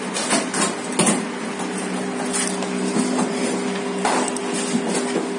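Steady mechanical hum with several held pitches, broken by irregular clicks and clattering knocks.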